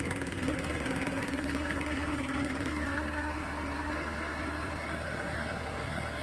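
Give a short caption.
Toyota 4E-FTE 1.3-litre turbocharged four-cylinder engine, with a TD05 turbo and open, unmuffled exhaust pipes, idling steadily on its first run after being built.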